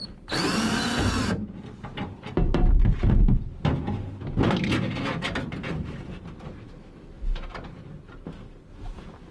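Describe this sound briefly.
DeWalt 18V cordless drill-driver running in short bursts that rise and fall in pitch as it backs out the screws holding the RV microwave and its trim.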